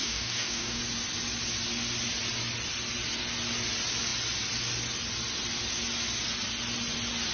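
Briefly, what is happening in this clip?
Gravity-feed compressed-air spray gun with a 1.4 nozzle spraying primer.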